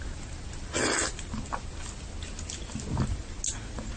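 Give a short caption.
A person eating fufu and fish with her fingers.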